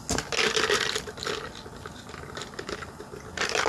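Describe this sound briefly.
Rustling and handling noises close to a phone's microphone.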